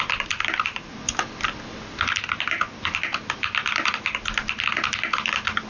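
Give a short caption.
A heavily modded RK61 60% mechanical keyboard being typed on quickly: lubed KTT Kang White V3 linear switches in a foam-filled, weighted case with replaced stabilizers.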